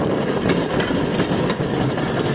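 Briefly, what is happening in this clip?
Hand-pumped rail cart rolling along the track: its steel wheels rattle and click steadily on the rails.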